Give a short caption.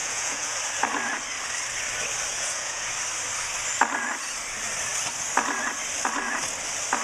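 Eighth-scale RC off-road buggies racing laps: a steady high-pitched engine buzz, with occasional short knocks scattered through it.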